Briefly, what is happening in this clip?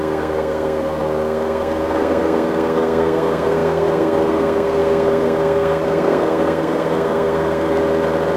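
Single-engine light aircraft's piston engine and propeller droning steadily in cruise, heard from inside the cockpit.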